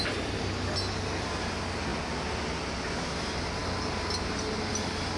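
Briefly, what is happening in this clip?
Sawmill machinery running steadily: a continuous mechanical drone with a steady low hum and a faint whine, unchanging throughout.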